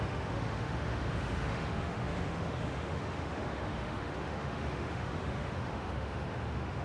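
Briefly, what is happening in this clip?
Steady outdoor rumble and noise from boat engines and wind.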